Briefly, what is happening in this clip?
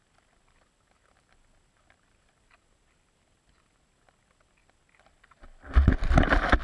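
A Vizsla dog gnawing and crunching a raw carrot right at the microphone. There are two spells of dense crunching.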